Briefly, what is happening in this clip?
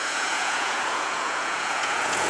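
Cars of a motorcade driving past, engines and tyres on the road growing steadily louder.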